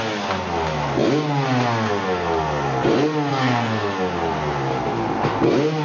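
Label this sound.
dirt bike engine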